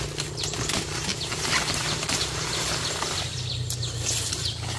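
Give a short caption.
Sugarcane being cut and handled by hand: irregular sharp chops and cracks.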